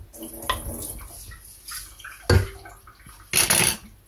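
Wooden spatula stirring chicken adobo in a nonstick pot: faint stirring sounds, a sharp knock against the pot about two and a half seconds in, and a short, louder scrape near the end.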